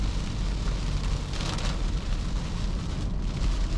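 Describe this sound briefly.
Toyota Fortuner's 3.0 L four-cylinder turbodiesel running as the SUV drives on a wet road in rain: a steady low rumble under an even hiss of rain and tyre spray.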